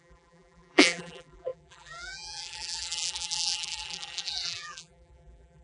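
A cat's short, sharp meow about half a second in, the loudest sound, then a second cat's long, drawn-out meow with a rough, breathy edge whose pitch rises and then slowly falls, lasting about three seconds.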